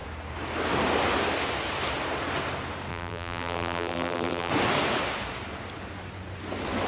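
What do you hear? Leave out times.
Ocean surf washing onto a shore, starting suddenly.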